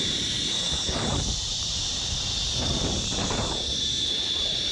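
Zipline trolley's steel pulleys running fast along twin steel cables: a steady high whine over a rushing hiss. Wind rushes on the microphone and swells about a second in and again around three seconds.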